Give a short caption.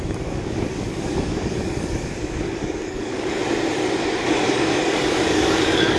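Bombardier CRJ-700's twin rear-mounted General Electric CF34 turbofans at takeoff thrust during the takeoff roll and lift-off.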